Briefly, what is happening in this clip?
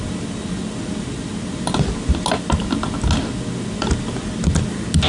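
Computer keyboard keys being tapped: about a dozen sharp keystrokes in irregular clusters, some in quick pairs, over a low steady room hum.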